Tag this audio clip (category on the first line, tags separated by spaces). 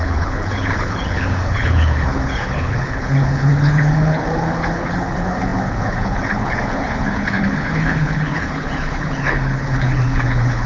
Soundscapes > Nature
soundscape data-to-sound alice-holt-forest nature weather-data artistic-intervention phenological-recording raspberry-pi sound-installation natural-soundscape modified-soundscape field-recording Dendrophone